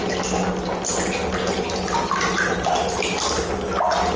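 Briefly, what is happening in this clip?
Water churning and splashing in a plastic tub, stirred by a small neodymium-magnet piston engine pulsing in an electromagnet coil under the surface. Irregular sharp splashes come over a continuous wash, with a steady low hum underneath.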